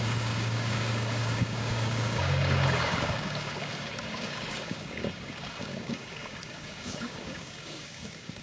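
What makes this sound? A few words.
outboard motor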